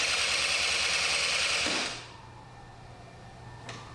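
Electric starter of a 1995 Honda SR50 Elite scooter cranking its two-stroke engine for about two seconds without it catching, then released. The engine won't fire, which the owner puts down to a sudden loss of spark, perhaps a fouled spark plug.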